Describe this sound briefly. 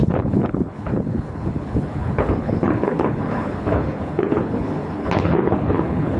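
Fireworks display.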